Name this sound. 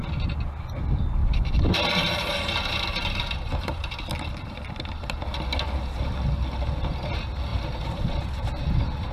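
wind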